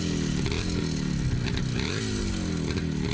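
Motorcycle engine revving under the rider, its pitch climbing and dropping back several times.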